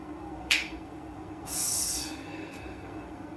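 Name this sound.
ticking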